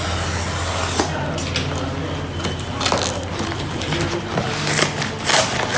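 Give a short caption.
Plastic packing tape being slit with a utility knife and ripped off a cardboard shipping box, with several sharp crackles and tears.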